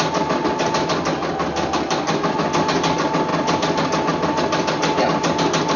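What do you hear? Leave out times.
Computerized home embroidery machine stitching a design.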